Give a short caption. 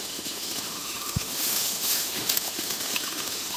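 Shallow stream water trickling steadily over rock slabs, with a few light clicks.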